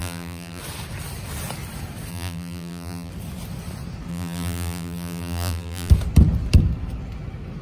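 A small wooden door being pulled open, giving three sharp knocks in quick succession about five and a half seconds in, against a low, steady outdoor background.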